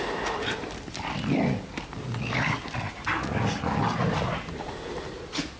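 Siberian huskies making short, excited vocal sounds in an irregular string.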